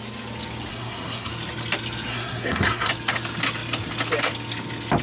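Fibreglass cockpit locker lid on a sailboat being handled and opened: a run of sharp clicks and knocks from about two seconds in, the loudest a knock near the end, over a steady low hum.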